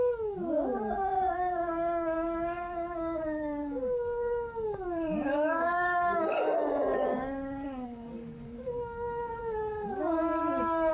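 Two cats caterwauling at each other in a territorial standoff: long, wavering yowls that rise and fall, the two voices overlapping. About six seconds in, one call turns harsher and raspier for a moment.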